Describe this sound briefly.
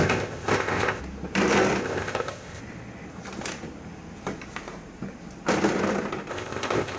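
Packaged foods and clear plastic fridge bins being handled and shifted.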